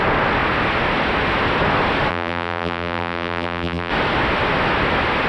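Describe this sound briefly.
Steady, loud rushing noise heard from a camera riding on a Freewing F-86 Sabre RC jet in flight: airflow over the camera mixed with the model's electric ducted fan, with a faint steady tone beneath.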